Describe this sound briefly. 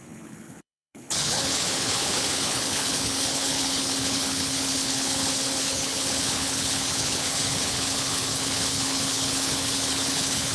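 Tornador air-powered cleaning gun blasting air and spray at a carpet floor mat: a loud, steady hiss with a steady hum underneath.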